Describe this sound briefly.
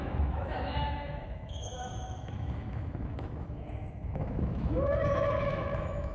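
Indoor futsal play in a large gymnasium.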